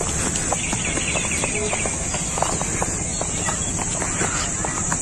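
Footsteps walking on a paved road over a steady high-pitched insect chorus, with a short bird twitter about a second in.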